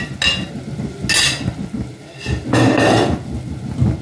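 Kitchen utensils clinking and knocking against an aluminium cooking pot: a few separate sharp clinks with short ringing, then a longer clatter about three seconds in.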